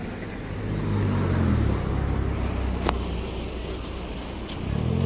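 Car engines running on the street, rising in pitch twice as cars pull away and accelerate, once about half a second in and again near the end. A single sharp click comes about two and a half seconds in.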